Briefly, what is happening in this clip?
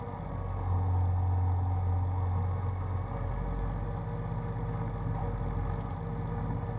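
Massey Ferguson 1523 compact tractor's three-cylinder diesel engine running steadily while the tractor scrapes a slurry-covered yard.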